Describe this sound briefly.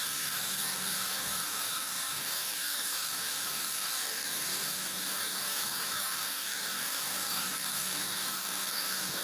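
Band sawmill running steadily, its blade sawing through a large mahogany log: a continuous hiss with a faint high whine.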